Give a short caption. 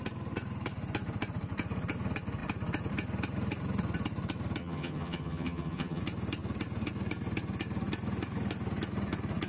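Vespa PX scooter's single-cylinder two-stroke engine idling steadily, with an even, fast beat.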